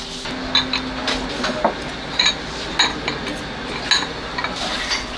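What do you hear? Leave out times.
Chopsticks and tableware clinking while a sashimi platter is plated.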